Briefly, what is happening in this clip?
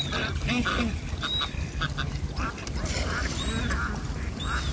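Ducks quacking in short repeated calls.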